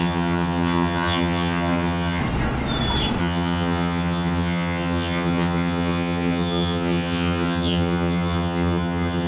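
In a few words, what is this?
bird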